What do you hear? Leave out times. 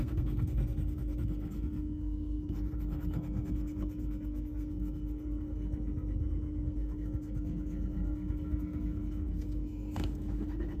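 Wax crayon scratching and rubbing on paper as a drawing is coloured in, over a steady low hum.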